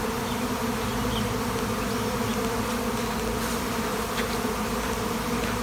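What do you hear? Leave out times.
Honey bee swarm in flight: the steady, dense hum of thousands of bees in the air at once, as the swarm looks for a new home in empty hive boxes.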